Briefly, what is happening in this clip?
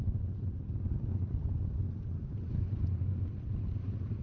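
Light car driving, heard from inside the cabin: a steady low rumble of engine and road noise.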